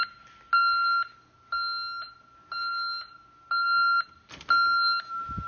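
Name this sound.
alarm keypad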